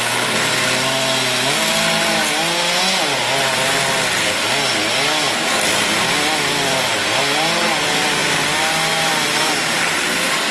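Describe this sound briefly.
Vermeer stump grinder running at full throttle, its cutter wheel grinding a tree stump. The engine note sags and recovers over and over as the wheel is swept through the wood and the engine labours under the load.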